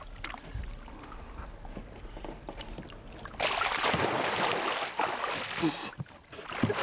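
Water splashing and sloshing around a musky held in a landing net beside a boat, with hands working in the net. A heavier burst of splashing starts about three seconds in and lasts two to three seconds.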